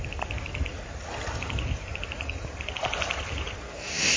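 Rapid high chirping in short rattling trains, about ten chirps a second, each train repeating every second or so over a low rumble. A brief loud hiss about four seconds in is the loudest sound.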